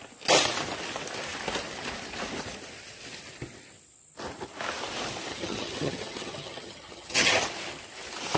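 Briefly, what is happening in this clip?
Fresh fan-palm leaves being handled and stacked.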